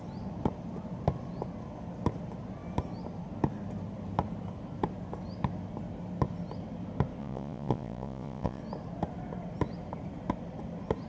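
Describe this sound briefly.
Soccer ball being juggled on the foot.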